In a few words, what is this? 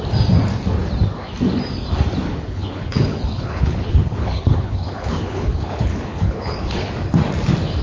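horse hooves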